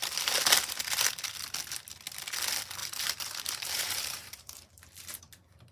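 A clear plastic packaging bag crinkling and rustling as it is opened and the fabric is pulled out. The sound is loud and continuous for about four seconds, then dies away near the end.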